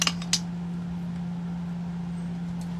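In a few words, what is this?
craft handling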